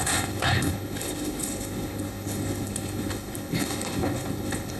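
A deck of reading cards being handled: two sharp snaps of the deck in the first second, then a few softer card clicks about four seconds in as a single card is drawn out. A faint steady hum runs underneath.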